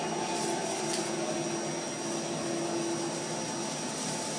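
Steady hum and rumble inside an NFTA Metro Rail light-rail car, with a steady mid-pitched tone that fades out about four seconds in.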